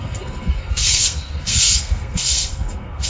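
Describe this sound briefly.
Outdoor ambience on the porch.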